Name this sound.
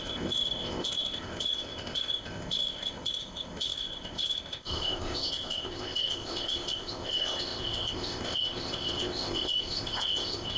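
machinery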